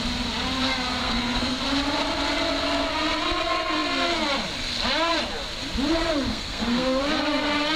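Twin brushless outrunner motors of an RC race boat whining at full throttle. The whine holds high and steady at first, then dips and rises several times as the throttle is worked through turns. It cuts off shortly before the end.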